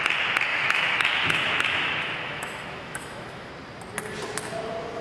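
Table tennis ball bouncing in quick clicks, about three a second, then a few scattered bounces. A hiss under the first half fades out about two and a half seconds in.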